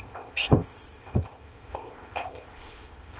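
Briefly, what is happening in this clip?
Computer mouse clicking, faint and irregular.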